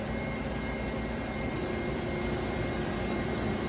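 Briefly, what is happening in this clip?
Citizen K16E VII CNC Swiss-type lathe running, a steady mechanical hum with whining tones on top. The whine changes pitch or drops out a few times.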